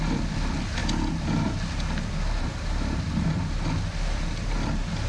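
Sport-fishing boat's engine running steadily as the boat moves slowly ahead to swim a hooked marlin alongside, a low rumble under the noise of water washing along the hull.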